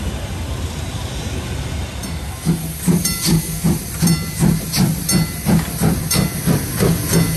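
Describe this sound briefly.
DB class 64 tank steam locomotive running with its train. First a steady rumble of the passing train.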